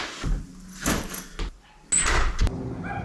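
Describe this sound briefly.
A series of knocks, thuds and rustling, like gear being handled.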